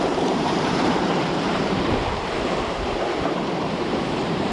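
Sea waves washing against shore rocks, a steady rushing noise, with wind buffeting the microphone.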